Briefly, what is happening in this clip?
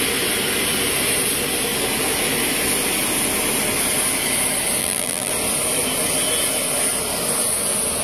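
Jet aircraft turbine running steadily: a constant high-pitched whine over a rushing noise.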